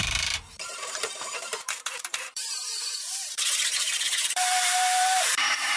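Short bursts of body-shop work sounds cut one after another: hissing, sharp clicks and rattles, and a steady whine about two-thirds of the way through. Each burst cuts off suddenly.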